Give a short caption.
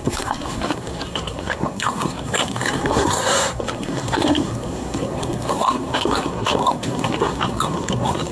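Close-miked eating of fried chicken and green papaya salad: repeated bites and chewing, with frequent short crisp crunches scattered irregularly throughout.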